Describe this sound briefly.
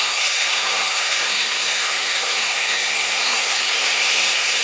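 Handheld electric rotary polisher switched on and running steadily with a high motor whine, buffing the sprayed clear coat on a guitar headstock in the final polishing stage.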